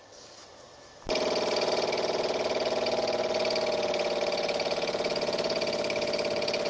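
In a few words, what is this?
toy steam engine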